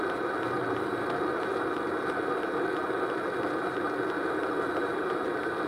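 Steady background noise, a continuous hiss with no distinct events, with a faint regular ticking in it at about four ticks a second.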